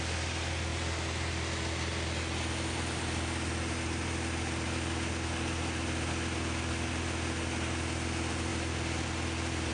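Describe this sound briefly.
Steady drone of a Piper Turbo Arrow's turbocharged Continental six-cylinder engine and propeller in flight, heard inside the cabin.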